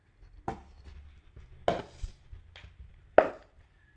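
Footsteps of high-heeled platform sandals on a carpeted floor: four knocks at an uneven pace, the one near the end the loudest.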